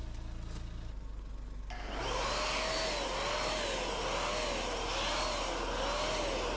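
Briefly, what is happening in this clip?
Small handheld electric paint sprayer running with a hiss of spray over a steady low hum.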